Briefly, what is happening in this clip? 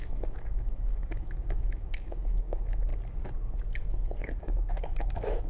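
Biting into and chewing a jelly-covered strawberry, with a few louder bites spread through the chewing.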